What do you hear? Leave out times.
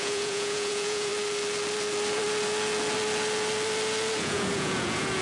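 Suzuki GSX-R1000 K5's inline-four engine at racing speed, heard on board with wind rush.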